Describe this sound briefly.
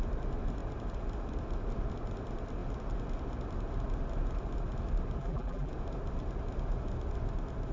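Car driving along a road, heard from inside the cabin.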